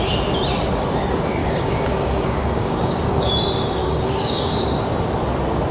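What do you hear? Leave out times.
Birds chirp throughout.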